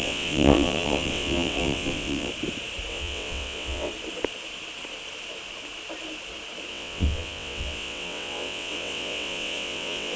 Powell Street, Avondale, Auckland, New Zealand - Puriri tree sounds at night
Contact microphone bound with tyre inner tube to trunk of sappling Pūriri tree in Oakley Creek